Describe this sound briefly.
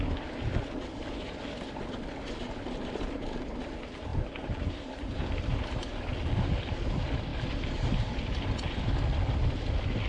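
Mountain bike riding fast over a rough dirt trail: wind buffeting the microphone over a steady, uneven rumble, with light rattling clicks from the bike on the bumpy ground.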